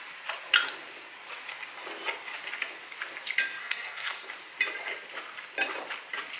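Metal fork clinking and scraping against a ceramic half-bowl plate while eating, in scattered sharp clicks, the loudest about half a second in.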